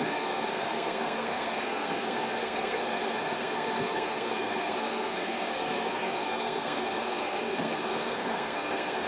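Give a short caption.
A Mirror-o-Matic mirror-making machine running steadily, a constant motor hum with a faint high whine, as its overarm strokes a polishing tool over a 33 cm glass mirror on the turning table. Faint soft ticks come now and then.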